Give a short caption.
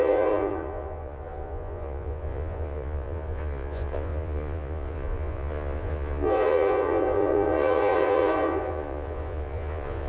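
Diesel freight locomotive sounding its multi-tone air horn in the grade-crossing pattern: two long blasts, one short and a final long one, over the low rumble of the approaching engine.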